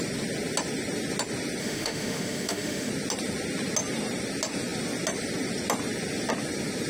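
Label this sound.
hammer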